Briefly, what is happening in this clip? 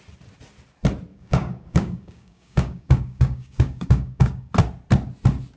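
A run of sharp knocks.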